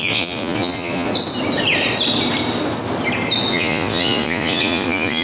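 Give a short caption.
Outdoor ambience.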